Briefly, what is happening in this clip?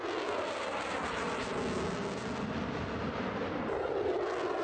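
F-22 Raptor's twin afterburning turbofan jet engines running at high power during hard manoeuvres. It is a continuous loud roar with a phasing whoosh that sweeps up and down in pitch again and again as the jet turns and passes.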